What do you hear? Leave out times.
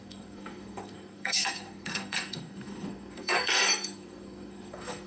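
A few sharp clinks and knocks of a metal spoon and a bottle being handled.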